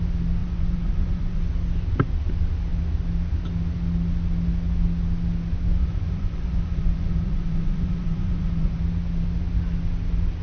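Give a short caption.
Cable car cabin running along its haul cable: a steady mechanical hum over a low rumble.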